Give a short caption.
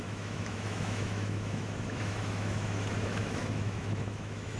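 Steady low drone of a container ship's engine as it passes close by, with wind buffeting the microphone and the wash of water at its bow.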